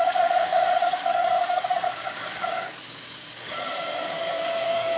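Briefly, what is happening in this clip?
Bandsaw with a 3/8-inch wood blade ripping through a green cherry log: a steady whine with a hiss of sawing, briefly dropping out a few times.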